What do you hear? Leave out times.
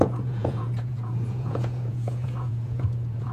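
Scattered clicks and knocks of hands handling a partly disassembled Stihl MS180C chainsaw's housing and parts.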